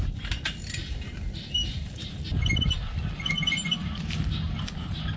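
Wind buffeting the microphone, with a loaded wheelbarrow pushed over grass and straw and footsteps in boots. A few short, high chirping notes come about halfway through.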